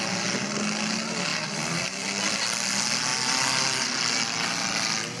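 Several small engines running, their pitch rising and falling as they rev, over a steady loud din.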